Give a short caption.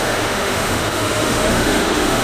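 Mercedes-Benz Arocs 8x8 tipper truck's diesel engine running at low revs as the truck drives slowly past, a steady low hum.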